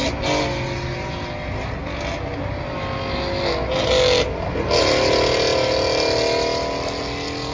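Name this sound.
car engine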